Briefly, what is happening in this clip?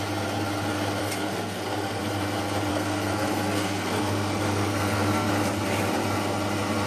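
Electric motor and blade shafts of a 23-blade stainless-steel fish-cutting machine running steadily, a constant mechanical hum.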